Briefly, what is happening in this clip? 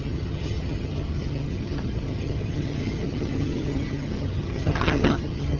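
Off-road vehicle engine running at low speed with a steady low rumble, its pitch rising and falling a couple of times as the throttle changes.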